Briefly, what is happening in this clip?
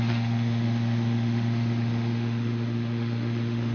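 1909 Hoover Model O electric suction sweeper running steadily, its motor giving a loud, even hum, as it is pushed over a rug.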